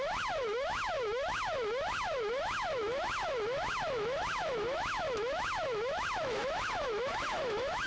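Police patrol car siren, heard from inside the car, sweeping quickly up and down in pitch about twice a second. Near the end the sweeping stops and it slides down in one long falling tone as the siren winds down.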